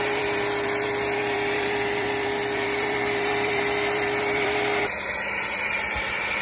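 Foam cannon spraying soap foam onto a car, a faint steady hiss. A steady hum under it stops suddenly about five seconds in.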